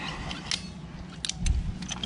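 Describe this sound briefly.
Small vice grips clamped on the steel sleeve of a sleeve anchor (dynabolt), being wiggled to work the wedged sleeve out of its hole in the rock.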